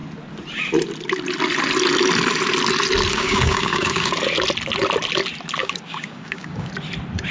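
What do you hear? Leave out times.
Coconut water pouring from a freshly opened green coconut into a plastic pitcher.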